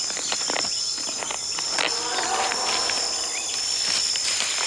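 Tropical forest ambience: a steady high drone of insects with scattered small clicks and rustles, and one sharp snap about two seconds in.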